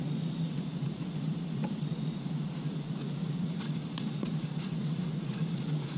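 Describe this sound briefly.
A can of refrigerated biscuit dough being opened: the paper wrapper peels off.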